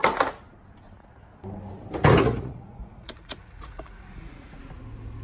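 The Toyota Celica GT-S's hood is shut with a slam just after the start, and about two seconds later the car's door is shut with a heavier thud. A few light clicks follow as keys are handled at the ignition.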